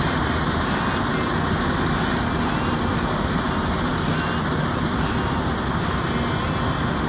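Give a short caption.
Heavy rotator tow truck's engine running steadily.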